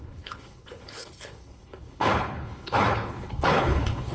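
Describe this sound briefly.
Close-miked eating of curried chicken on the bone: bites, chewing and meat being pulled from the leg by hand, in irregular bursts of different strength.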